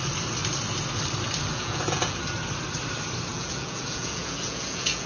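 Salmon fillets in teriyaki sauce sizzling steadily in a stainless frying pan, with a few faint clicks of metal tongs.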